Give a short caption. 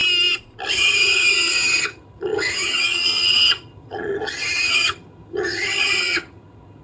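Pig squeals reworked into a made-up creature call for an extinct Orthoceras.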